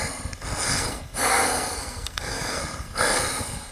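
A person breathing close to the microphone: about three long breaths, each lasting about a second.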